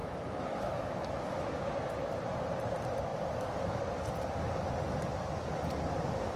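A steady rushing rumble of passing vehicles that slowly grows louder, with a few faint clicks.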